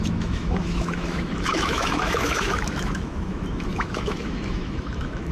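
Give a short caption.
Hooked fish splashing at the water's surface as it is reeled in and netted.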